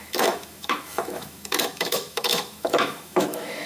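Rubber bands and a metal hook clicking and snapping against a plastic rainbow loom as the bands are worked off the pegs, a handful of irregular sharp clicks.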